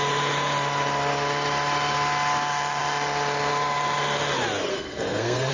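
Leaf blower running steadily at full speed, then easing off about four and a half seconds in, revving up briefly and dropping away again near the end.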